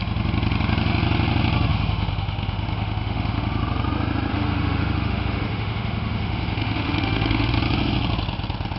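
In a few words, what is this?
motorcycle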